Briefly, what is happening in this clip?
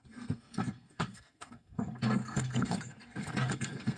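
Steel parts clinking and clanking as a homemade screw-cone log splitter's shaft and coupling are pushed onto a walk-behind tractor's wheel hub in place of the wheel. There are a few separate knocks.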